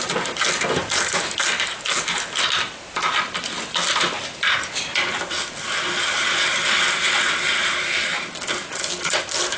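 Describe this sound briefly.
Hand ratchet wrench clicking as the steering knuckle's bearing cap bolts are run down snug, with metal clinks of tool and bolts.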